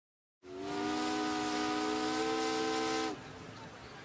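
A steam whistle blowing one long, steady blast: a chord of several tones over a hiss of steam. It starts about half a second in and stops abruptly near the end, leaving a fainter hiss behind.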